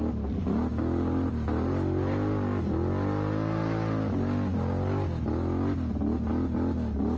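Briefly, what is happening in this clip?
Can-Am ATV engine running under the rider, rising and falling in revs as it works along a rough dirt trail.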